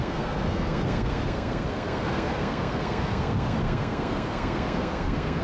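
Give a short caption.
Sea swell washing and breaking against the rocks below, a continuous rushing noise, with wind buffeting the microphone.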